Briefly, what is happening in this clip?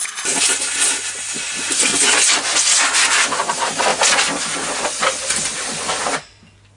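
A jet of air hissing as it blows packed grass cuttings out of a Flymo Rollermo electric mower's motor and fan housing, with crackling and rattling from the debris.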